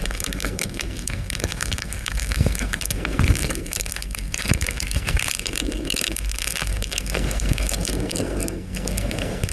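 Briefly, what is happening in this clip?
A small piece of cracked, broken glass being handled and flexed between the fingers, giving dense, irregular sharp crackles and clicks with short pauses.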